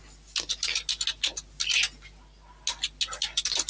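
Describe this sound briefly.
Computer keyboard being typed on: quick, irregular runs of key clicks as a Wi-Fi password is entered.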